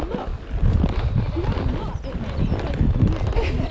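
Horses walking on a dirt and gravel track, their hooves clip-clopping at an unhurried walk.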